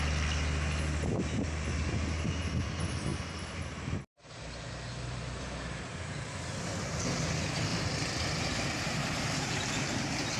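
Heavily loaded truck driving past with a low engine drone and road noise, followed by a steady rush of traffic. A few knocks sound in the first few seconds, and the sound cuts out completely for an instant about four seconds in.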